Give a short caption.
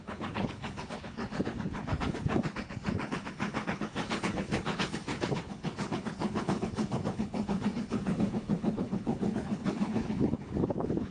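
Heritage railway passenger coaches rolling past close by behind BR Standard 4MT tank 80136, their wheels clicking rapidly over the rail joints over a steady rumble.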